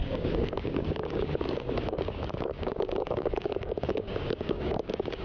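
Heavy monsoon rain pouring down, a loud, steady, dense crackle of raindrops striking close to the microphone.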